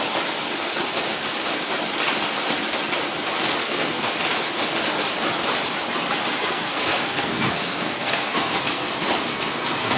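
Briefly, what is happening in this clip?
Heavy monsoon rain pouring down steadily: a dense, even hiss of falling water.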